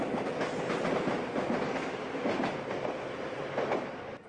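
Seibu commuter electric train running along the track, a steady rumble with the knock of wheels over rail joints, cutting off suddenly near the end.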